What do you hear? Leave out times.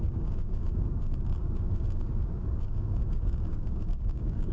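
A moving car's road and engine noise: a loud, steady low rumble with faint ticks and rattles.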